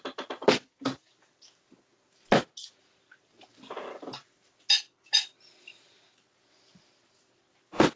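Knocks and taps from dabbing a foam blending brush loaded with wet acrylic paint onto a small canvas on a wooden desk: a quick run of light taps at the start, then three sharp, loud knocks about a half, two and a half and seven and a half seconds in.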